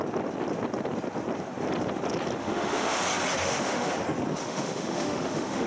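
A tram running along its tracks with a steady rolling rumble. From about two and a half seconds in, a second tram passes close alongside, adding a brief hissing rush over the rumble.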